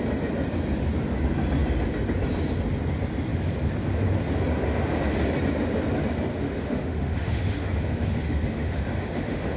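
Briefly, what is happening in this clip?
Freight train cars (covered hoppers, tank cars and boxcars) rolling past close by: a steady, loud rumble of steel wheels on rail, with clickety-clack over the rail joints and short high wheel squeaks here and there.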